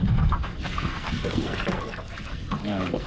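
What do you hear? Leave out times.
Water splashing and trickling against the side of a small boat as a hooked fish is drawn up alongside.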